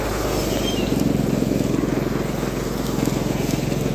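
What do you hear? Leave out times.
Tractor-driven grain thresher running steadily as cut crop is fed into it.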